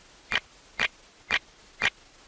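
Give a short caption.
Menu navigation clicks from a network streaming media player's on-screen interface.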